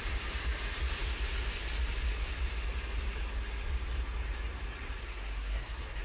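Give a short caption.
Vehicle driving slowly along a flooded dirt track, heard from inside the cabin: a steady low rumble of engine and tyres.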